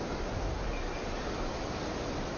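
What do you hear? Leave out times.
Ocean surf breaking and whitewater washing up the sand close by, a loud steady rush with a deep low rumble.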